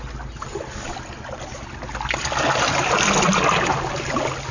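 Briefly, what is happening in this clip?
Seawater sloshing and washing through rock crevices at the waterline.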